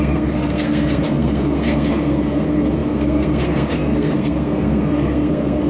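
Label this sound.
hands on skin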